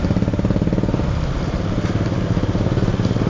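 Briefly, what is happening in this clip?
Engine of a Suzuki motorcycle running steadily in slow traffic, heard from the rider's seat with a rapid, even pulsing.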